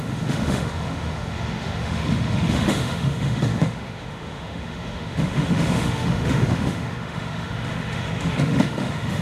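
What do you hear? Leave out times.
Freight train of autorack cars rolling past: a steady low rumble of steel wheels on rail with clickety-clack, rising and falling repeatedly as the cars go by.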